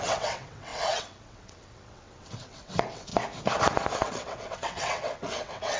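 Kitchen knife slicing between raw pork ribs and striking a wooden cutting board: a couple of strokes at first, then a quick run of cuts through the second half, ending with one sharp knock of the blade on the board.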